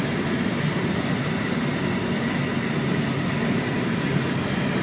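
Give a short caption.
Freight train of tank wagons rolling past.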